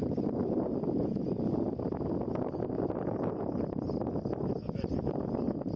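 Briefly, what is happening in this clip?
Steady wind buffeting the microphone.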